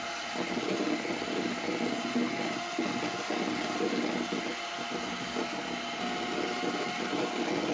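Electric hand mixer running steadily, its twin beaters whipping egg whites with icing sugar in a plastic bowl: the whites are being beaten to stiff, snow-like peaks.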